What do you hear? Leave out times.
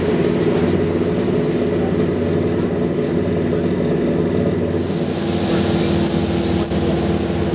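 Fireboat's diesel engines running with a steady, even drone.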